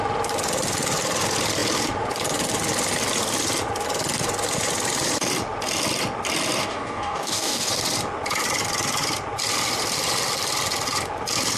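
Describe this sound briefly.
Wood lathe turning a large wooden blank while a hand-held turning tool cuts into it.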